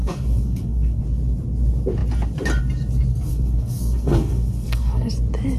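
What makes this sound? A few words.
shopping cart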